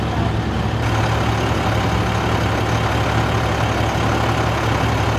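Fire truck engine idling, a steady low drone.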